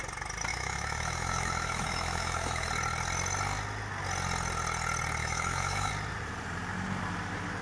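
Two Eicher tractors' diesel engines running hard under load as the coupled tractors pull against each other in a tug-of-war, a steady low drone.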